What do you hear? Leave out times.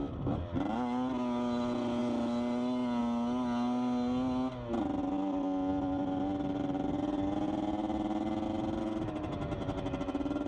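Yamaha YZ80's two-stroke single-cylinder engine running hard as the dirt bike is ridden.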